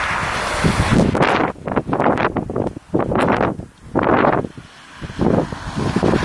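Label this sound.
traffic and wind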